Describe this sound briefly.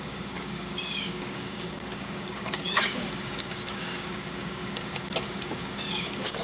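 Dieselcraft FPS-PW fuel-tank washing and filter system running with a steady pump hum, circulating through both its bag filter and its cartridge filter. Scattered metallic clinks and taps sound over the hum.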